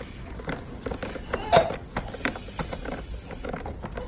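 Phillips screwdriver turning a screw into the plastic frame of a baby rocker: a run of small irregular clicks and scrapes, with one louder knock a little under two seconds in.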